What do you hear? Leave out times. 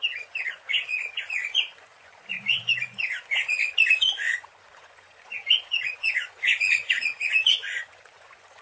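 Female Pekin robin (red-billed leiothrix) calling.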